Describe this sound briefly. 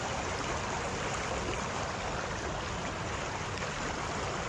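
Fast, shallow river current rushing over rocks: a steady, even rush of water.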